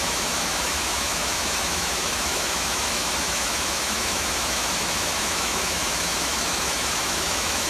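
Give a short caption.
A small garden waterfall and falling rain, making a steady, even rush of water.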